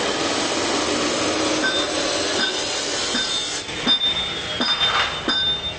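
Metalworking noise on a steel truck body: a steady harsh noise that starts abruptly and runs about four seconds, then three or four sharp metal clanks that ring on, one ring slowly falling in pitch.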